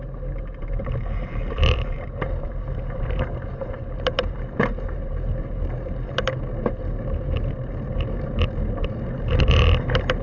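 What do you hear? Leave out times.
Mountain bike ridden along a dirt forest trail: a steady rumbling noise of riding with sharp rattles and clicks from the bike over bumps, getting louder as the pace picks up.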